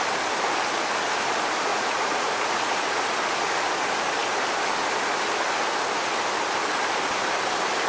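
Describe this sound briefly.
Waterfall with several thin falls dropping into a pool: a steady rushing hiss of water with little deep rumble.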